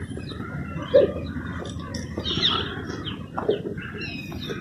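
Chickens clucking, with short high chirps that fall in pitch a few times and a brief lower call about a second in.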